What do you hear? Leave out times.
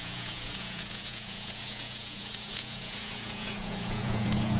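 Burger patties with melted cheese and bacon sizzling on a hot flat-top griddle, a steady crackling hiss.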